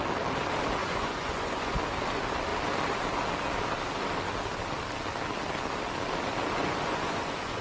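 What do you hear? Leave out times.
Heavy rain falling steadily on a wet road and roadside vegetation, a dense even hiss, with occasional low rumbles of wind gusting on the microphone.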